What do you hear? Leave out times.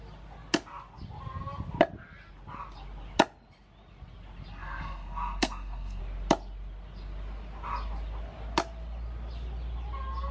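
Cleaver chopping raw chicken on a wooden chopping board.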